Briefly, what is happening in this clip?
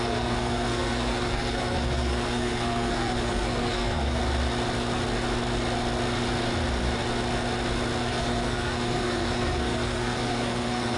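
Steady electrical mains hum over a constant hiss.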